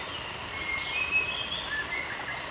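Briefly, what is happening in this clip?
Outdoor ambience.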